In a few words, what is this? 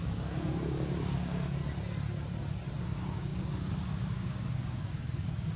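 rumble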